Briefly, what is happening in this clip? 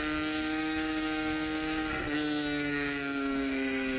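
2008 Yamaha R6's 600 cc inline-four with an Akrapovic exhaust, heard from the rider's seat on the move. It runs at high revs with short dips at gear changes.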